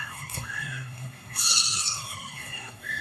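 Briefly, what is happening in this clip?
Several young kittens meowing over and over, high cries that rise and fall in pitch, often overlapping, as they cry to be fed.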